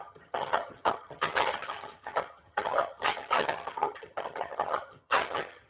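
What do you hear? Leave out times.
Plastic sport-stacking cups clacking in rapid runs as they are stacked into pyramids and taken back down at speed.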